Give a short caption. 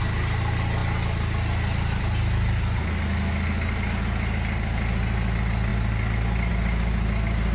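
Toyota Hilux's 3.0 turbo-diesel engine running steadily at idle as the truck creeps slowly forward in low gear.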